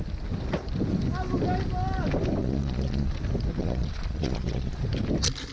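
Heavy wind rumble on a helmet camera's microphone at downhill mountain-bike speed, with scattered knocks from the bike on the rough trail. A few short whooping shouts from riders come about one and a half to two seconds in.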